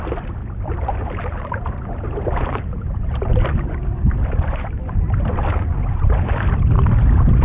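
Surf ski paddle strokes swishing through the water about once a second, with water running along the hull. Wind buffets the microphone, its low rumble growing louder over the second half.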